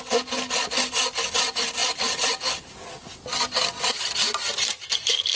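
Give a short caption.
Wooden-framed bow saw cutting through a green wooden pole in quick, even back-and-forth strokes.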